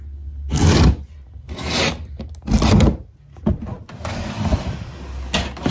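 Cardboard box being opened: three scraping, sliding rustles of cardboard about a second apart, then a few light taps and knocks as the flaps are folded back.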